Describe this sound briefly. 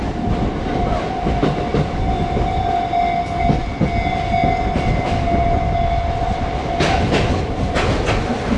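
Sotetsu electric commuter train running, heard from inside the car: a steady rumble with the clickety-clack of wheels over rail joints.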